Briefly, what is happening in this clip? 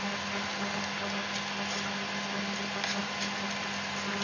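Pan of boiling water with spaghetti in it: faint bubbling and many small ticks over a steady low hum.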